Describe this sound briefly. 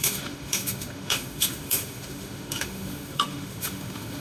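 Chopsticks clicking and scraping against a bowl of instant noodles.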